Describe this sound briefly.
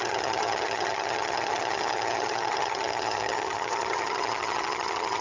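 W6 N454D overlock (serger) running steadily at speed, sewing a gathering seam through single-layer cotton with the needle-thread tension and differential feed turned up to maximum.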